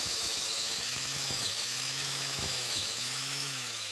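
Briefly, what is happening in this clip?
Harbor Freight angle grinder with a wire wheel running against a rusty axe head, stripping the rust; its hum dips in pitch again and again as the wheel bites into the steel.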